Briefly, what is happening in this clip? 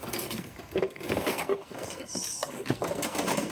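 Mixed household items (plastic, metal, cloth) clattering and rustling as a gloved hand rummages through a bin of goods, with short knocks and clinks throughout.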